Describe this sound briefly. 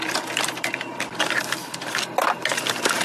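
Unboxing sounds: irregular sharp clicks, taps and knocks of a hard plastic toy blaster and its cardboard box as the blaster is cut free of its ties and handled.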